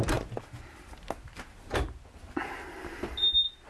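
Wooden cabinet door being opened by hand: several sharp clicks and knocks from its latch and panel.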